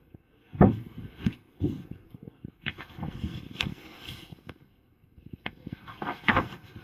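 A paperback picture book handled and opened by hand: paper rustling as the cover and first pages are turned, with scattered soft knocks and two louder thumps, about half a second in and near the end.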